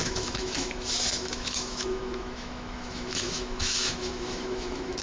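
Masking tape being pulled off the roll, torn and pressed onto organza fabric, with hands smoothing the fabric. It comes as short rustling hisses, about a second in and again near four seconds, and a few soft clicks, all faint.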